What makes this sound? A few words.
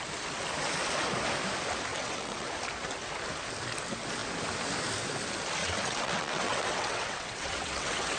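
ambient noise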